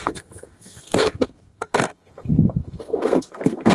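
Yellow plastic packing straps pulled off a cardboard box: irregular scraping, rustling and snapping of plastic strap against cardboard, with sharper snaps about a second in and again near the end.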